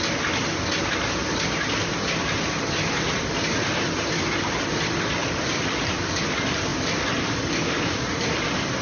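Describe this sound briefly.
LH-800E automatic die-cutting machine running: continuous fast mechanical clatter over a steady hiss of air.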